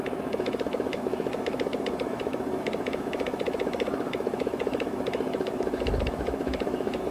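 Jackhammer pounding in a fast, steady hammering, about fifteen to twenty blows a second, with scattered sharp crackles over it and a brief low rumble about six seconds in.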